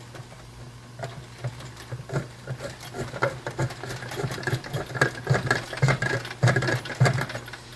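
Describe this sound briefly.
Metal starter parts being handled and fitted by hand: scattered clicks and taps as the armature shaft, thrust washer and rear plate of a 12-volt tractor starter go together.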